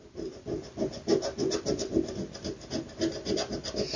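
Coin scratching the coating off a paper scratch-off lottery ticket in quick repeated strokes, faint.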